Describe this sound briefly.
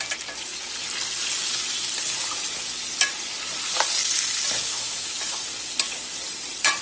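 Raw chicken pieces frying in hot oil in a metal karahi, with a steady sizzle, while a spatula stirs them.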